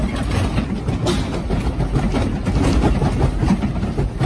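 Earthquake shaking a room: a steady low rumble with small rattles and clicks of household objects and furniture, starting abruptly.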